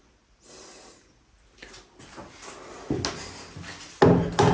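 Objects being handled indoors: faint rustling and small knocks, then a louder wooden knock and rubbing about four seconds in, like a cupboard or drawer being moved.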